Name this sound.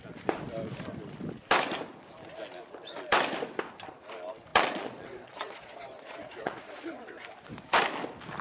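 gunshot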